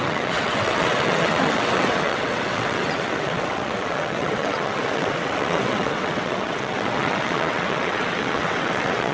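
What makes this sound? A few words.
ocean waves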